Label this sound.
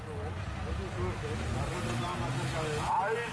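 jeep engine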